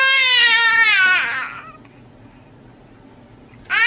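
A baby's long, high-pitched squeal lasting about a second and a half, dropping in pitch as it trails off; a second squeal starts near the end.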